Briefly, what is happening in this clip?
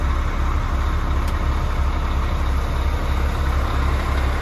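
DAF CF75.310's 310 bhp turbo-diesel six-cylinder engine idling steadily with a low hum.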